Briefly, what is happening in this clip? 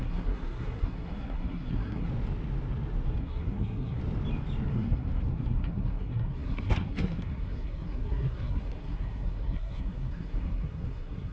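Steady road and wind noise of a moving vehicle, with a constant low rumble.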